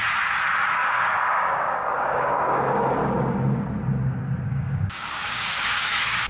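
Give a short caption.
Whoosh transition effect.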